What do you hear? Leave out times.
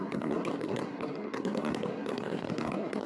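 Castillo fireworks display going off: a continuous rapid stream of bangs and crackling from bursting aerial shells and firecrackers, with no break in the firing.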